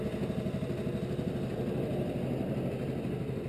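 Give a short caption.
Wood-Mizer LT15 portable bandsaw mill's engine idling.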